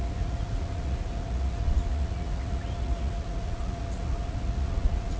neoscenes: Carrizo Plains morning sounds